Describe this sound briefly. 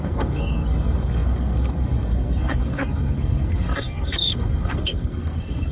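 Birds at a feeding spot: many short, high-pitched chirps scattered throughout, with a few sharp taps and a steady low wind rumble underneath.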